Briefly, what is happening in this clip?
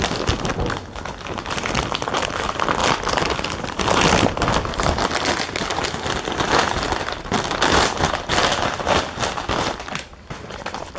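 A postal mailer package being handled and crinkled.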